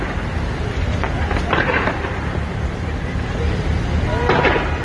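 Continuous rumble of a large fireworks display, with booms running into one another and a few sharp cracks: about a second in, just before the two-second mark and near the end.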